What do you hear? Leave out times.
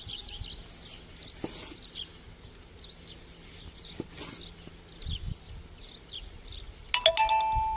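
Knife slicing tomatoes on a wooden chopping board with a few soft taps, while small birds chirp faintly throughout.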